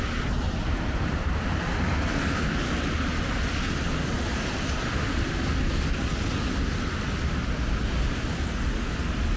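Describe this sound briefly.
City traffic on wet asphalt: a steady hiss of tyres on the wet road over a low engine rumble.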